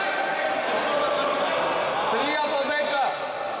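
Men's voices talking in a large gym hall, with no ball bounces or other clear sounds standing out.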